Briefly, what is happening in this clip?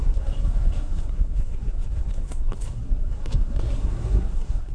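Cat licking its fur as it grooms itself close to the microphone: a string of small, irregular mouth clicks over a steady low rumble.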